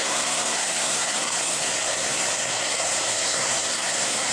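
John Deere pulling tractor's diesel engine running flat out under the load of a weight-transfer sled, a loud, steady drone with a strong hiss above it. Its pitch drops about one and a half seconds in as the sled pulls the engine down toward the end of the pull.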